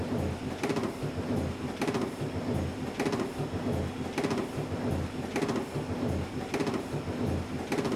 This is the sound of an old printing press at Williams Press Ltd., Berkshire. It is an old type of Litho press with large clunky metal parts, and dates from somewhere between early - mid twentieth century.